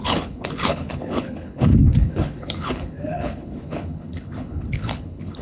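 Crunching bites and chewing of crispy fried potato-and-semolina namak pare, dense sharp crunches at first, then sparser ones. A loud low thump comes about one and a half seconds in.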